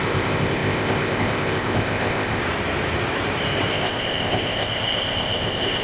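Train running on the rails with a steady rushing noise; a steady high-pitched squeal sets in about halfway through.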